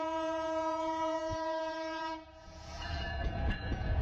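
Bangladesh Railway diesel locomotive sounding one long, steady horn blast that cuts off about two seconds in, followed by the rumble and clatter of the train passing close by.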